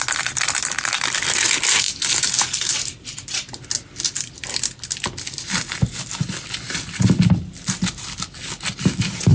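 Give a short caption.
Crinkling, rustling handling sounds with many small clicks.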